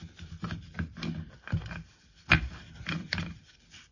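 A bristle paintbrush wet with petrol-and-acetone cleaner scrubbing inside the bore of a Fiat Grande Punto throttle body, around the held-open butterfly. It makes irregular short scratchy strokes, with one sharper stroke about two and a half seconds in. The scrubbing is dissolving oily dirt from the bore.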